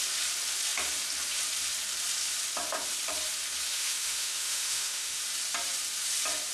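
Chopped onions and green chillies sizzling in hot oil in a nonstick wok while being sautéed, stirred with a wooden spatula that scrapes and knocks against the pan a few times.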